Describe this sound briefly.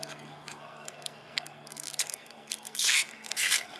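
Crinkling and tearing of thin clear plastic wrapping as it is peeled off a small plastic lens protector by hand. The crackles are irregular.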